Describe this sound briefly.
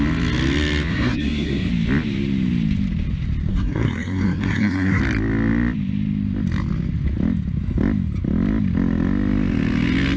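Motocross dirt bike engine heard from on board, revving up and dropping back again and again as the rider accelerates, shifts and rolls off for the corners.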